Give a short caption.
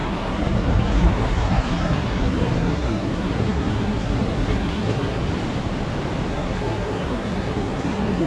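Ocean surf washing in steadily, with wind buffeting the microphone as a low rumble.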